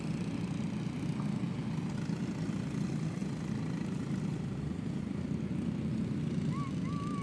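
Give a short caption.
A field of small-engine microstock race cars running at racing speed on an asphalt track, their engines blending into one steady, loud drone.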